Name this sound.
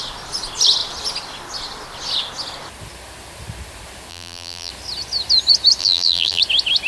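songbirds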